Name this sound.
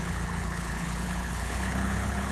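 boat motor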